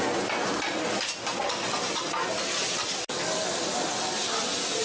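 Metal spatulas clacking and scraping on a hot iron griddle as stir-fried noodles are scooped onto a plate. A cut about three seconds in leaves a steady sizzle of shrimp, squid and green onion frying on the griddle.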